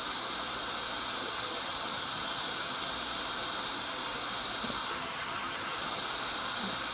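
Steady hiss of a hot air rework station blowing on a laptop board while a small capacitor is desoldered, with two faint ticks near the end.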